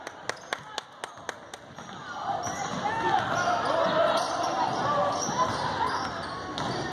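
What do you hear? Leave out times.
Indoor basketball game in a gym: spectators and players calling out over a basketball bouncing on the hardwood court.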